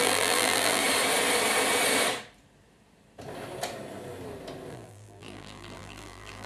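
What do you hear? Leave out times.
Jura ENA 8 bean-to-cup coffee machine making a coffee.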